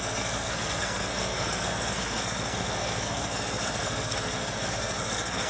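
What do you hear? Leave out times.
Ferguson TO-30's 30 hp Continental four-cylinder gas engine idling steadily.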